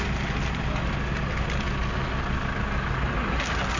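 A steady low engine hum, like a motor vehicle idling nearby, under a general background of street noise.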